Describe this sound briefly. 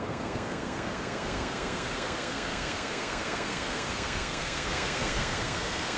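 Ocean surf breaking and washing up a sandy beach, a steady rush of water with some wind buffeting the microphone.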